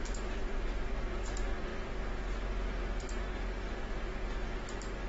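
Computer mouse buttons clicking: four clicks, each a quick double tick of press and release, spaced a second or two apart, over a faint steady low hum.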